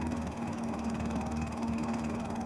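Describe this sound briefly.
Craftsman walk-behind lawn mower's engine running steadily at a constant speed, breathing through a homemade cold air intake mounted on the handle.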